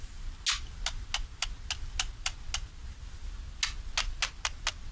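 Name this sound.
budgerigar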